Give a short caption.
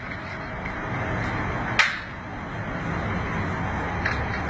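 Glass-panelled folding doors being handled.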